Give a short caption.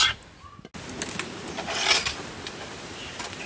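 A metal wok being scraped and clinked against as thick sauce is emptied out of it into a ceramic bowl: a string of separate scrapes and clinks, some with a short metallic ring.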